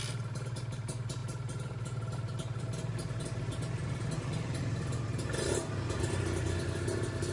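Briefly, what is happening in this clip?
Kawasaki Ninja 150 RR two-stroke single-cylinder engine running through an Arrow aftermarket exhaust.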